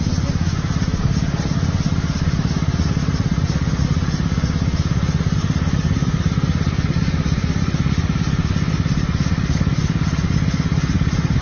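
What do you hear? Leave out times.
Small motor scooter engines running steadily, heard from a moving scooter riding close alongside others.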